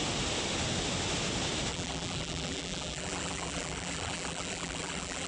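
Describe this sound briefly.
A 300-foot waterfall plunging into its pool: a steady, even rush of falling water.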